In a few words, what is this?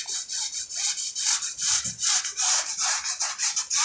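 fabric marking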